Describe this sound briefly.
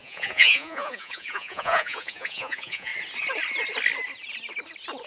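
A flock of chickens clucking and chattering continuously while they feed.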